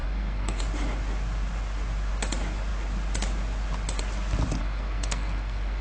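Computer mouse button clicking quietly, about five quick double clicks spread out, over a faint low hum.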